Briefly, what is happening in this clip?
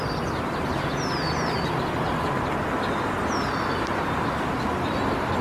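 Small birds chirping over steady outdoor background noise.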